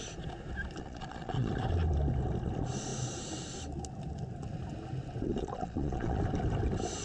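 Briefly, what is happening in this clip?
Scuba diver breathing through a regulator, heard underwater.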